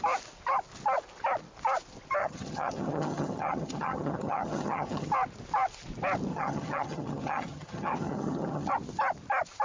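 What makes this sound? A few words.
beagle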